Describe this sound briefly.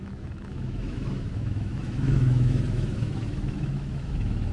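Motor vehicle engine running.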